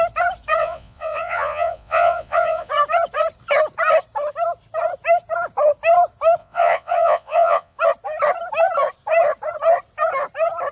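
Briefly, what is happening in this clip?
A pack of beagles baying as they run a rabbit track, several hounds giving tongue together in quick, overlapping calls; the steady cry means the hounds are on the rabbit's scent.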